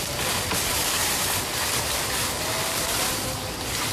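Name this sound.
grass thatch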